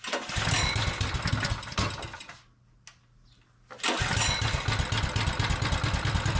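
Brand-new 212cc single-cylinder mini bike engine on its first start: it fires and runs roughly for about two seconds, then dies. It catches again about four seconds in and settles into a steady, even run.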